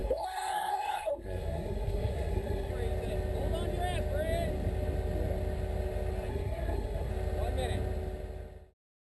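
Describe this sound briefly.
Off-road race vehicle's engine idling steadily while the vehicle stands still, with voices calling out nearby.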